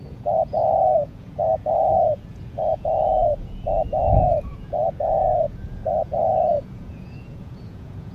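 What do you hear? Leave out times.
Spotted doves cooing: long runs of low, even coos in several bouts separated by short pauses.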